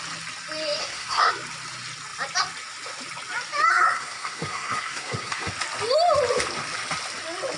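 Pool water splashing as two young boys paddle and kick, with children's voices calling out in short bursts several times.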